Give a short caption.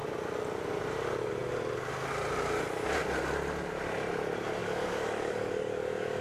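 Motorcycle engine running steadily while riding, with wind rumbling on the microphone.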